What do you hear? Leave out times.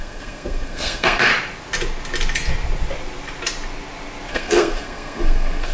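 Clicks and knocks of parts being handled as an ice cream maker bowl is fitted to a KitchenAid Artisan tilt-head stand mixer and its head is tilted up and lowered.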